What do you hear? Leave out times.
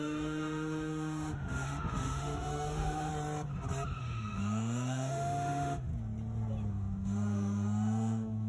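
Nissan Skyline R33 drift car's engine revving up and down over and over as it is thrown through a drift, with tyres squealing.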